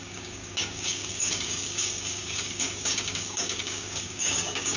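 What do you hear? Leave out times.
Spice masala frying in mustard oil in a kadhai with a low sizzle.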